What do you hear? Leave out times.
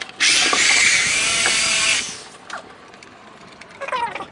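Electric drill boring a hole through a car's side-mirror housing.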